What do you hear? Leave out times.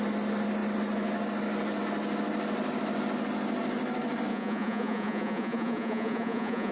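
A boat's engine running steadily with a constant low hum, heard over the rush of water and wind.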